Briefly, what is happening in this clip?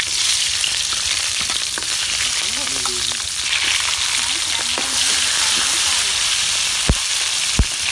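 Chopped aromatics (galangal, lemongrass, onion, garlic, dried chillies, kaffir lime leaves) sizzling in hot vegetable oil in a large metal wok, stirred with a metal ladle. The sizzle holds steady throughout.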